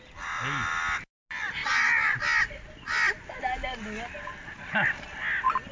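Crows cawing, several harsh calls in a row, with a short sharp knock about four and a half seconds in.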